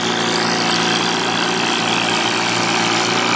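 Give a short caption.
Farmall H tractor's four-cylinder engine running steadily under load while pulling a weight-transfer sled.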